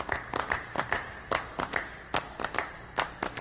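Hand claps: quick, sharp, unevenly spaced claps, about four or five a second, with little else under them.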